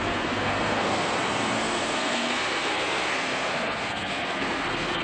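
City bus driving past and pulling away, its engine and road noise a loud, steady rush.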